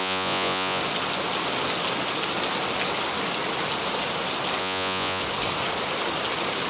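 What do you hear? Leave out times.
Steady rain, an even hiss with faint scattered drop ticks.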